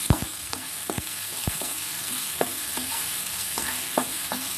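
Chopped onion, tomato and green chillies frying in hot oil in a non-stick pan, sizzling steadily, while a wooden spatula stirs them with irregular knocks and scrapes against the pan about every half second, the loudest one near the start.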